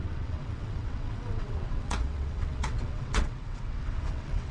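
Steady low rumble of a motor vehicle running, with four sharp knocks or rattles about two to four seconds in.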